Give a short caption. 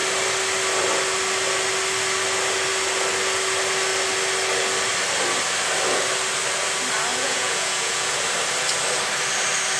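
Vacuum cleaner running steadily: a continuous rush of air over a steady motor whine.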